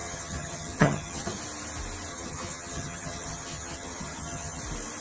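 Spatula scraping and stirring a thick onion-and-spice masala in a stainless steel pan over a steady light sizzle, with one sharp knock of the spatula against the pan about half a second in.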